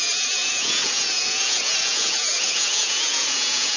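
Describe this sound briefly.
Angle grinder with a 40-grit flap disc sanding a weathered white mahogany fence post; its motor whine wavers as the disc bites into the wood.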